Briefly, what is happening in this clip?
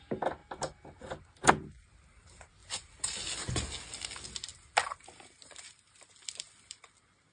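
Handling noise from a wet netbook: a scatter of sharp clicks and knocks.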